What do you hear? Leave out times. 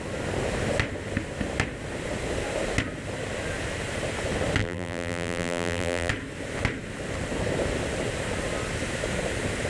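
Aerial firework shells bursting.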